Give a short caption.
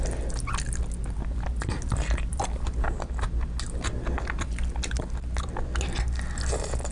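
Close-up eating sounds of a person eating curry and rice by hand: wet chewing with many short lip smacks and clicks, and fingers squishing through the rice and curry, over a steady low hum.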